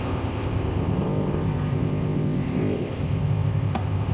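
A motor vehicle's engine running close by in street traffic, its pitch rising and falling as it revs near the middle.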